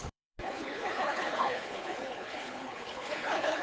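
Indistinct chatter of many voices in a large, echoing room, after a brief cut to silence just after the start.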